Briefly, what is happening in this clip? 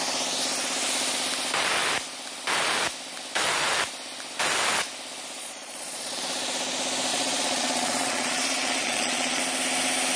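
A belt-driven two-cylinder piston air compressor runs steadily under a plasma cutter's torch.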